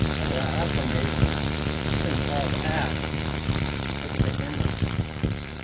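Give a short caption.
Spark gap Tesla coil firing.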